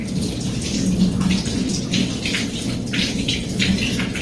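Water running from a kitchen tap, splashing unevenly into the sink.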